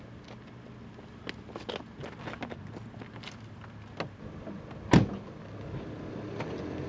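Scattered clicks and knocks, with one loud knock about four and a half seconds in, followed by a low steady hum.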